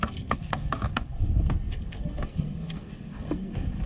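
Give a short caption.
Scattered light clicks and taps from hand work on a plastic car mud guard behind the rear wheel, over an uneven low rumble on the microphone.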